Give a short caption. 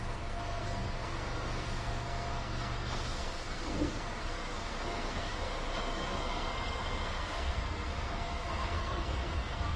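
Inside a Keio Line electric train standing at a station.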